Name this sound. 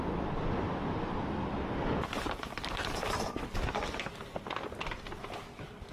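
water tap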